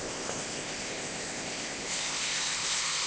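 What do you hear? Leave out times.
Steady rushing of falling water from a waterfall.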